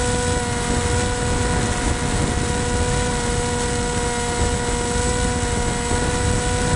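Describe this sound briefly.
FPV model airplane's motor and propeller heard from the onboard camera: a steady whine over heavy wind rush.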